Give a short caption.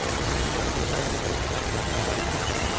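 Steady open-air wash of wind and lake water along the shore.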